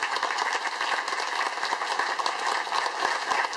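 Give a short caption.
Audience applause: many people clapping densely.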